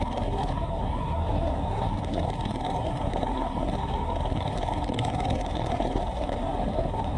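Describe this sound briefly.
Helicopter in flight: the engine and rotor make a loud, steady drone that does not change.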